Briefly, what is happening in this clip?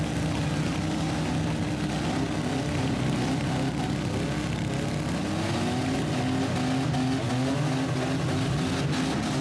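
Engines of several demolition-derby pickup trucks, vans and SUVs running and revving together, their pitches rising and falling over one another as they drive and ram.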